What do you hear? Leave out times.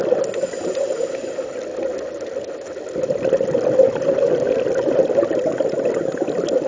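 Underwater sound on a scuba dive: a steady low rumble.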